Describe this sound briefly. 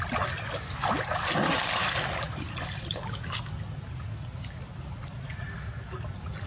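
Water splashing and sloshing as young macaques swim and wrestle in a shallow pool.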